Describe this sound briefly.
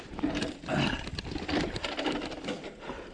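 Mountain bike clattering and rattling over a rough dirt singletrack, tyres crunching on dirt and stones, with irregular knocks from the bumps.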